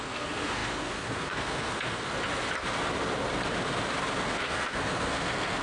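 Hurricane wind and rain blowing hard and steadily against the house, with a few sharp knocks from the loose wooden storm shutters.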